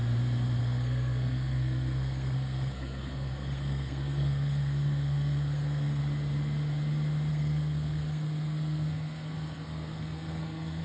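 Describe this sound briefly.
GE90 high-bypass turbofan on a Boeing 777 starting up. The pneumatic starter turns the engine with a steady rush and a faint, slowly rising whine.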